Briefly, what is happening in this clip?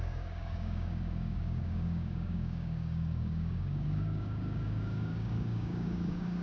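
20 hp Mercury outboard motor running under throttle, pushing an inflatable dinghy. It holds a steady, loud engine note.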